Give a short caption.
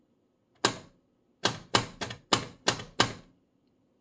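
Front-panel switches of a Radiometer BKF6 distortion meter clicking as they are operated.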